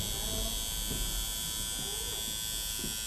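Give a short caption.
Electric tattoo machine buzzing steadily while tattooing, with two brief stops.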